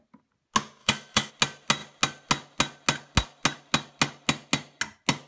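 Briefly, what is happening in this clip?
Hammer striking a steel pin punch to drive the dust-cover pin out of a Vepr 12 shotgun. A few light taps.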